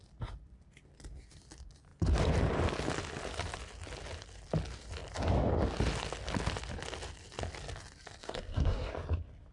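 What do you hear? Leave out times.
Blocks of dyed gym chalk crushed and crumbled between bare hands: dry, crumbly crunching that comes in bouts.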